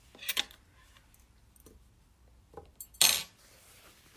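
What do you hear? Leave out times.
Dishes and cutlery being handled: a scattered series of clinks and knocks, some with a short ring.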